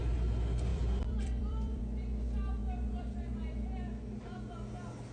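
Steady low hum of shop refrigeration machinery, such as a display freezer or a rolled-ice-cream cold plate, with a light click about a second in and faint voices in the background.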